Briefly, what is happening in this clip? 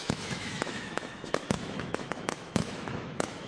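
Mascletà firecrackers going off in a dense, continuous barrage of sharp bangs, with whistling rockets falling in pitch cutting through again and again.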